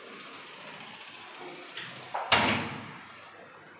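A door banging shut: one loud bang about two and a half seconds in, dying away over about a second, after a steady hiss and a small click.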